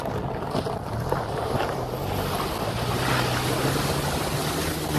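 A vehicle's engine running steadily as it drives through a shallow river ford, with water rushing and splashing around it. The engine hum fades out near the end.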